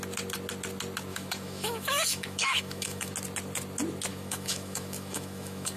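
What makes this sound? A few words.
budgie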